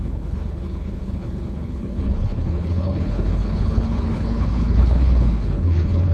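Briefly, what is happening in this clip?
The five-cylinder diesel engine of a Scania N230UD double-decker bus, heard from the upper deck while the bus drives along.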